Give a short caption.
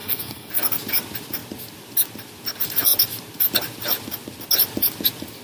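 Red felt-tip marker writing on paper: faint, quick, irregular scratching strokes as letters are formed.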